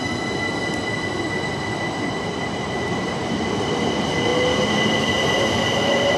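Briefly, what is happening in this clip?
London Overground Class 378 electric multiple unit pulling out.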